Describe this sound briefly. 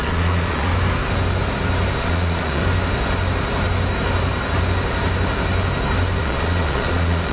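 Passenger boat under way: its engine runs steadily with a low, even pulsing throb, over the constant rush of water and spray along the hull.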